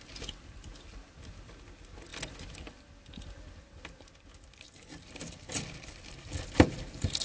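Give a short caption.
A hedgehog chewing a snail close to the microphone: a steady run of small irregular wet clicks and smacks, with a few sharper snaps scattered through.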